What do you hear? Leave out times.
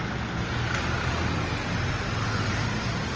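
Motor vehicle engine running steadily, a low even drone with road noise.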